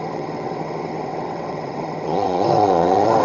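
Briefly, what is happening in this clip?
Motorcycle engine heard from an onboard camera, running steadily.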